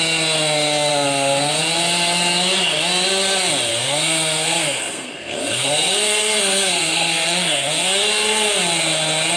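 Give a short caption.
Chainsaw cutting through a pine trunk, the engine pitch sagging and recovering again and again as the chain bites into the wood.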